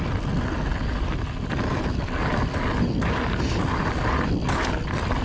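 Wind buffeting the microphone and mountain bike tyres rolling over rocky dirt singletrack, with scattered clicks and rattles from the bike over the rocks.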